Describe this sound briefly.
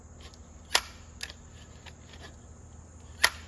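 Legacy 1000 break-barrel air rifle being handled and fired: about a dozen sharp clicks and snaps scattered through.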